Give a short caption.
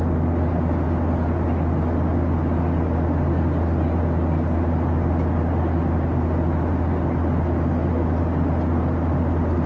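Steady cabin drone of a Ryanair Boeing 737-800 in its climb-out, heard from inside the passenger cabin: jet engine noise and airflow with a deep, even rumble and a steady hum.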